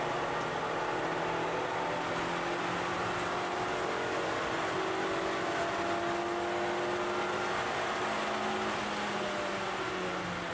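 Suzuki Swift Sport's four-cylinder engine, heard from inside the cabin, pulling under load at speed with its pitch rising slowly, then easing off about eight and a half seconds in. Steady wind and tyre noise runs underneath.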